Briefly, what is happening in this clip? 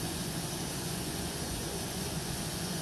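Rolls-Royce turbofan jet engine running steadily on the ground during an engine ground run after a borescope inspection: a constant low hum under a broad rushing hiss, holding the same level throughout.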